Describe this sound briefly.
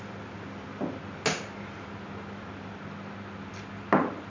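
Chess pieces being set down on the board and chess clock buttons being pressed during a blitz game.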